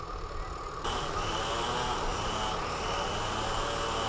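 An engine idling steadily. About a second in the sound shifts, with more hiss and a thin, steady high whine added.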